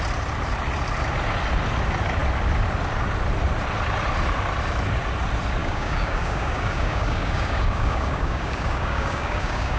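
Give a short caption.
Fendt 724 Vario tractor's six-cylinder diesel engine running steadily under load, pulling a six-furrow reversible plough through the soil.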